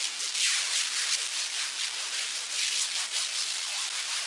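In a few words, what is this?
noise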